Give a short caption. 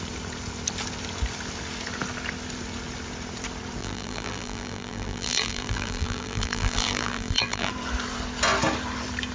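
Metal ladle and spatula stirring chicken pieces frying in an aluminium pan.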